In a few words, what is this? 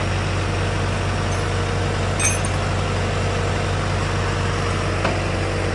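tractor engine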